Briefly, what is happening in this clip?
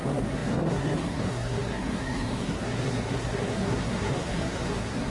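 Steady low outdoor rumble of open-air ambience.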